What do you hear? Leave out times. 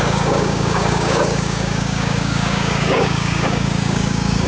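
Pressure washer running steadily, its motor giving a constant drone under the hiss of the spray.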